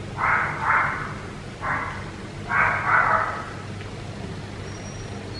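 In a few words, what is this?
bird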